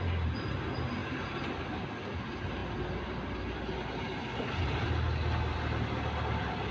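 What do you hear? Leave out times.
Jeepney's diesel engine running under way, heard from inside the vehicle with steady road noise.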